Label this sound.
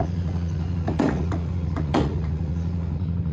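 frame assembly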